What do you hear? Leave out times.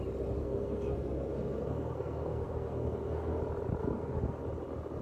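Motorcycle engine running steadily while riding along a road, with wind and road rumble.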